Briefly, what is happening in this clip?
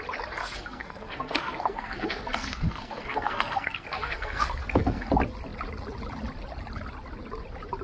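Carbon kayak paddle blades dipping and splashing in lake water, with water trickling and dripping against the kayak.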